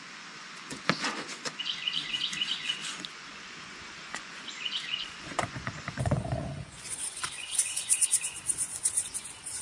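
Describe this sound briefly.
Small birds chirping in short repeated runs, over handling noises from preparing raw chicken on a cutting board.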